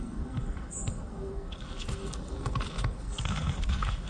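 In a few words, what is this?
handling noise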